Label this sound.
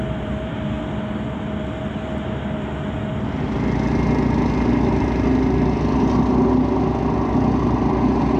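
excavator engine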